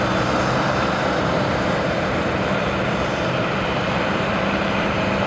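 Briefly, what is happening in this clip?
Steady drone of a Boeing 777F freighter and its pushback tug during pushback.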